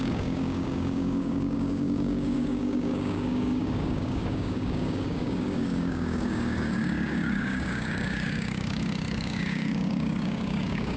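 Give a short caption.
Racing kart's engine running hard on track, its pitch rising and falling continuously as it revs up and drops back.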